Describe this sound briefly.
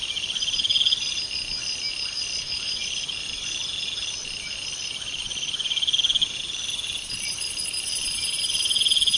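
Insect chorus.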